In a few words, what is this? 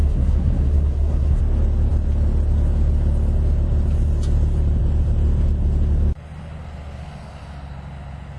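snowblower engine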